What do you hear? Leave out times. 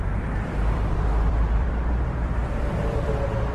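Busy highway traffic: a continuous, steady wash of engine and tyre noise from many vehicles, with a low rumble underneath and slow swells as traffic passes.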